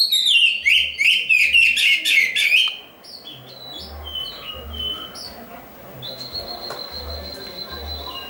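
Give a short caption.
Caged black-breasted oriental magpie-robin (kacer) singing loudly in four bursts of rapid, varied chattering and whistled notes.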